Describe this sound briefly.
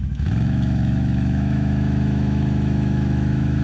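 ATV engines idling.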